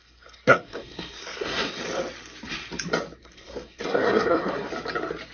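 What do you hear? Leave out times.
Close mouth sounds of eating chocolate-glazed donuts: chewing, lip smacks and small clicks.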